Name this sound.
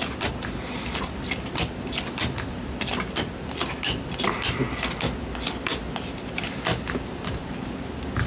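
trading cards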